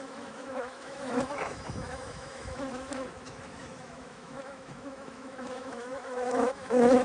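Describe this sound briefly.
Honeybees buzzing in numbers around open hives, a steady wavering hum.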